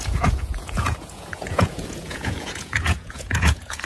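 Wolf gnawing on a meaty leg bone: irregular crunches and clicks of teeth on bone, several a second, with dull low knocks.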